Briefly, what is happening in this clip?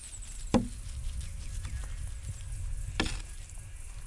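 Large curved steel kebab cleaver (satur) chopping lamb and beef mince on a wooden block, hand-mincing the meat into a sticky paste for kebab bonab.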